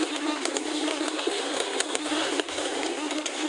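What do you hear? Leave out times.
Stick (SMAW) welding arc crackling steadily as the electrode burns along a pipe flange joint, a continuous dense run of fine crackles without a break.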